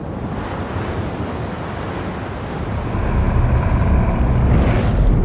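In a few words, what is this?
rumble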